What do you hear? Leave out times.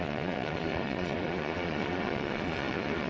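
Pakistan Railways diesel locomotive and its passenger coaches rolling past close by: a loud, steady rumble of engine and wheels on the track, with a few faint clicks.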